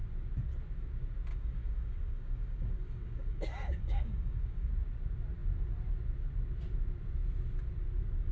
nyc - penn station - amtrak train 70 (montreal to nyc) arriving at penn station
amtrak train 70 (montreal to nyc) coming to a halt as it arrives at penn station.
NY, USA, May 2009